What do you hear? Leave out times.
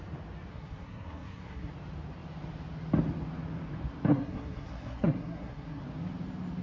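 Distant fireworks going off: about seven sharp bangs at irregular intervals, each with a short echo.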